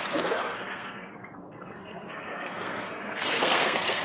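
Water trickling and lapping, a steady noisy wash that swells at the start and again about three and a half seconds in.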